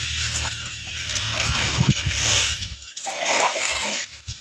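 Water splashing and sloshing as bathers move about in a shallow plastic-lined pool, with two sharp thumps about two seconds apart.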